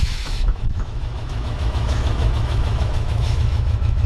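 Lowered mini truck's engine and exhaust running with a steady low rumble as the truck rolls along, with a brief hiss of wind or road noise near the start.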